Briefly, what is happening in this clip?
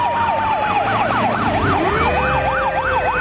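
Fire engines and emergency vehicles passing in a line with sirens sounding.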